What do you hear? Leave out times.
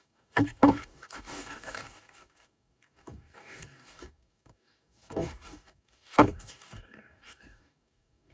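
Rough-sawn wooden boards knocking and clattering as they are set down and laid side by side, with wood scraping on wood and sand between the knocks. The knocks come at irregular intervals.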